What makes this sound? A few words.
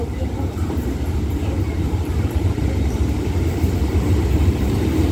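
diesel locomotive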